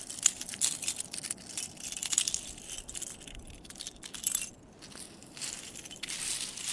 LAiguillon-sur-Mer, France - Playing with shells
On the desert beach on a stormy evening, playing with shells mounds.